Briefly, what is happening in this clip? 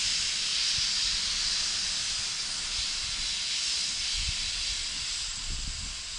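Small saddle tank steam locomotive letting off steam.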